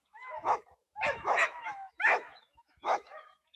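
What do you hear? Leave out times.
A dog barking over and over.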